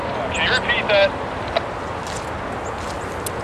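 Freight cars rolling across a steel girder bridge: a steady rolling noise with a few sharp clicks in the second half.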